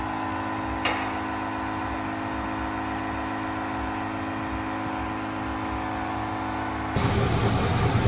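Steady mechanical hum of running machinery, with a single click about a second in. About seven seconds in it gives way suddenly to a louder, rough rushing of pressure-washer spray.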